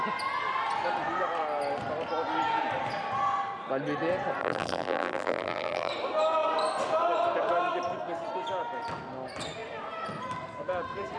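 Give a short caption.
Basketball being dribbled on a hardwood court amid overlapping shouts and chatter of players and spectators, with the echo of a large sports hall.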